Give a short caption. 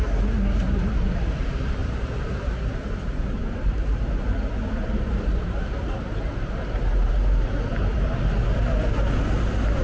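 Busy street ambience with a steady low traffic rumble and background voices. A vehicle horn honks briefly.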